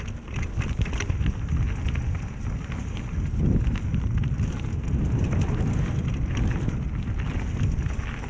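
Wind rushing and buffeting on the action-camera microphone as a mountain bike descends fast, with the knobby tyres rolling over dirt and loose stones and scattered clicks and rattles from the bike throughout.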